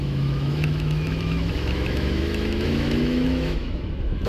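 Race-prepped Jeep's engine pulling hard from inside the stripped cab: it holds a steady note, then its pitch climbs as the truck accelerates. Just before the end comes one loud bang as the truck is jolted over the rough dirt course, and the engine note drops away after it.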